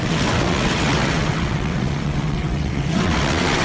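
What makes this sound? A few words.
sea waves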